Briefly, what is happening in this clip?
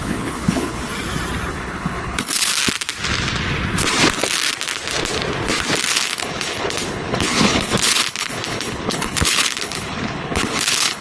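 Consumer firework battery, a 16-shot 'Discovery' cake, firing shot after shot.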